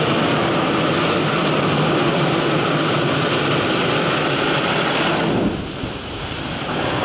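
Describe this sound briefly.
Steam locomotive approaching under load.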